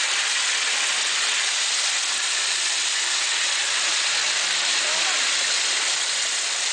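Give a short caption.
Steady gush of water pouring from a concrete channel outlet onto a wooden screen tray, carrying wet coffee beans with it.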